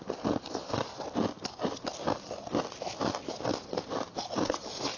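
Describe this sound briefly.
Freezer frost being bitten and chewed close to the microphone.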